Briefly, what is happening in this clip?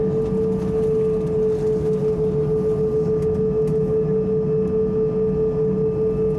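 Airbus A320 jet engines heard from inside the cabin while taxiing: a steady whine over a constant low rumble.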